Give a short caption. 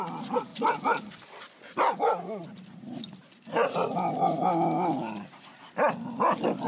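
Dogs at rough play, giving wavering calls that slide up and down in pitch, broken by several sharp barks.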